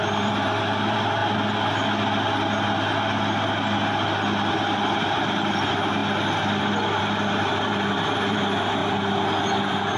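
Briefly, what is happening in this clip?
Caterpillar D6 bulldozer's diesel engine running steadily under load, with a pulsing beat.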